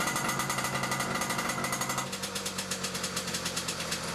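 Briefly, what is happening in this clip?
Puch Maxi moped's single-cylinder two-stroke engine running fast and steadily through a cigar exhaust that leaks at the joint between header pipe and silencer.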